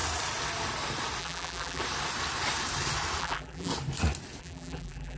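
Garden hose spray nozzle jetting water onto a plant's roots and into a plastic tray to wash off old potting medium: a steady hiss of spray that stops about three seconds in, followed by a few light knocks.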